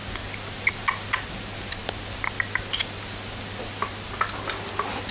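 Indian ringnecks, conures and a galah cracking and husking seed with their beaks: faint, irregular little clicks and ticks, a few louder ones about a second in, over a faint steady low hum.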